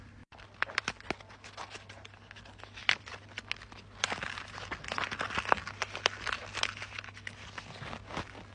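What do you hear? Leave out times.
Paper and thin plastic wrapping crinkling and tearing as a blind bag is unwrapped by hand.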